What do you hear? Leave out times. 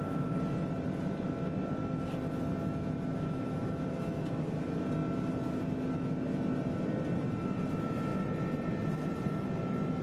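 Cabin noise of an Airbus A330-300 taking off and climbing out: the Rolls-Royce Trent 700 engines at high power make a steady rush with several high, steady whining tones above it.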